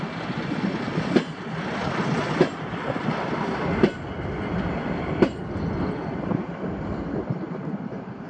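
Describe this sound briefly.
WM15A rail track motor car towing a flatbed trailer passing slowly: its engine grows louder as it comes near and fades as it goes away.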